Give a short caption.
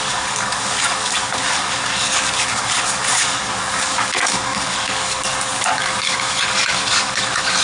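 Scattered handling noises at a wooden workbench: leather rubbing, small clicks and knocks, and metal clinks as steel pricking irons are slid into the pockets of a leather chisel case.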